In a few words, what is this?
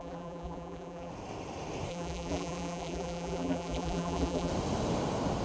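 ocean waves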